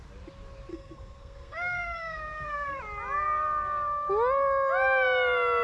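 Golden jackals howling in chorus: several overlapping wailing howls, each rising briefly and then sliding down in pitch. The howls come in about two seconds in, with more voices joining and the chorus growing louder toward the end.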